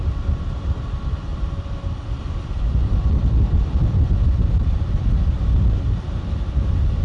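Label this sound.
drilling rig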